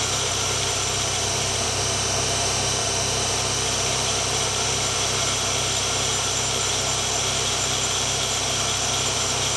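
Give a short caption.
Tool-and-cutter grinder running steadily.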